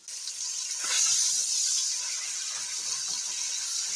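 Pork loin frying in butter in an enamelled cast-iron Dutch oven: a steady sizzling hiss that cuts in just after the start and grows louder about a second in, with faint knocks as tongs turn the meat.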